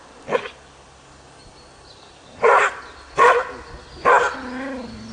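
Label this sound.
dog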